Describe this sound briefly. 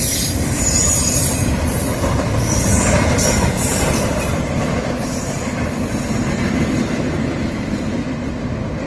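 Double-stack intermodal freight train passing at speed: steady rumble and rattle of wheels on the rails.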